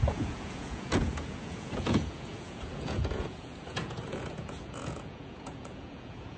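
Footsteps on old wooden steps and floorboards, knocking and creaking about once a second, then fading away in the second half.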